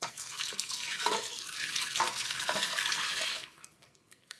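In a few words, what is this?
liquid pouring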